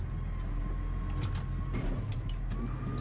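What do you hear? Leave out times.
Massey Ferguson 6480 tractor's six-cylinder diesel running steadily under way, heard from inside the cab, with scattered sharp ticks and a faint whine over the engine drone.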